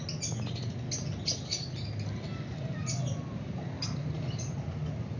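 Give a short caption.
Lovebirds chirping.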